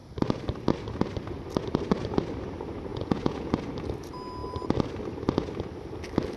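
Fireworks display: a fast, irregular run of sharp bangs from bursting aerial shells over a steady crackling rumble.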